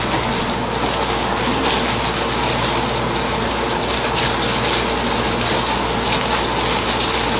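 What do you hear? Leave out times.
Beaten egg sizzling on a hot griddle, a steady crackling hiss with a constant low hum underneath.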